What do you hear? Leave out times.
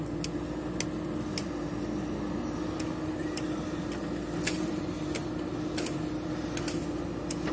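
JCB 3DX backhoe loader's diesel engine running steadily while the backhoe digs soil and dumps it into a truck.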